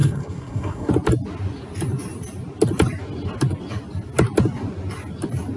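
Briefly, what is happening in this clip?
Computer keyboard keystrokes: irregular light taps.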